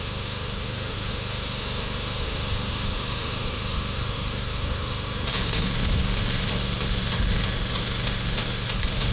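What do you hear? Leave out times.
Kubota four-row walk-behind rice transplanter's small engine running steadily as the machine works through a flooded paddy.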